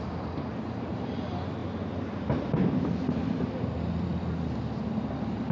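Distant fireworks bursting: four sharp bangs, three close together around the middle and one near the end.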